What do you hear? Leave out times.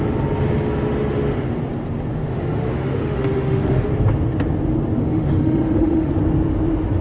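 Car engine and tyre noise heard from inside the cabin, driving slowly along a narrow lane, steady throughout.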